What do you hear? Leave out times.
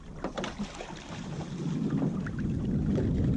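Water lapping and splashing against a small boat's hull, with wind buffeting the microphone and scattered sharp knocks.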